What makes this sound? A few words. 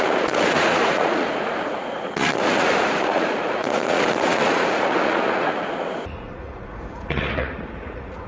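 fireworks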